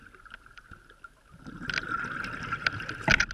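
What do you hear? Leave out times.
Underwater sound, muffled by a camera housing, of a scuba diver in a tight cave squeeze.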